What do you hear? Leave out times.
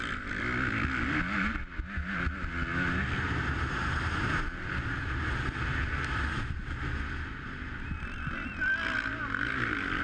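Motocross bike engine revving up and down over and over as the rider accelerates and backs off around the track, with frequent knocks from the bike over rough ground.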